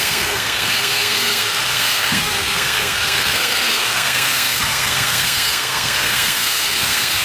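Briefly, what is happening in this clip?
Angle grinder with an abrasive disc on a backing pad grinding against the steel jaw of a bench vise.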